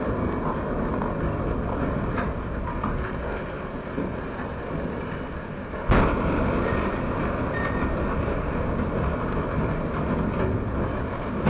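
A toppling concrete building crashing to the ground: a loud, steady rumble, then one sudden heavy crash about five and a half seconds in, followed by the continuing rumble of collapsing rubble.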